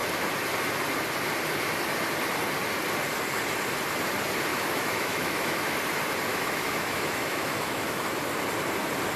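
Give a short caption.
Steady rain pouring down as a dense, even hiss.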